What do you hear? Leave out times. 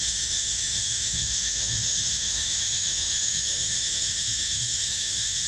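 Steady, high insect chorus.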